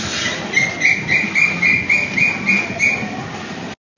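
A bird calling a run of about eight short, even, same-pitched chirps, three to four a second, starting about a second in.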